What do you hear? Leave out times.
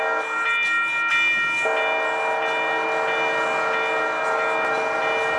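Diesel freight locomotive's multi-note air horn blowing one long chord, its notes shifting a couple of times.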